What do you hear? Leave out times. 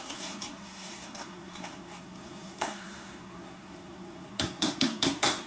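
Kitchen clatter of dishes and utensils being handled and set down: scattered knocks and rustles.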